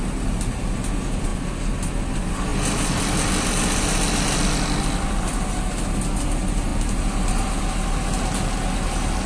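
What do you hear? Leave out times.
City bus engine and road noise heard from inside the cabin: a steady low rumble.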